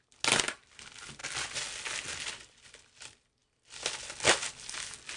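A mailing envelope being torn open and crinkled by hand, in uneven rustling and tearing bursts that start about half a second in, pause briefly around three seconds, then pick up again.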